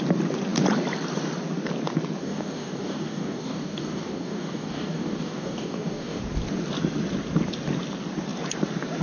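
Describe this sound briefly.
Water lapping and splashing around a float tube, with wind gusting on the microphone and scattered small knocks and clicks.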